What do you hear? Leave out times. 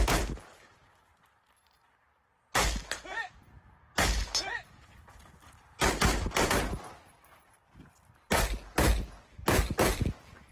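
About twenty gunshots fired in quick strings of one to six shots.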